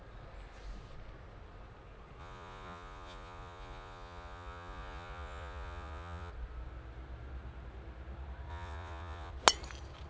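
A golf driver striking a ball off the tee: one sharp, metallic crack near the end, over a steady low rumble.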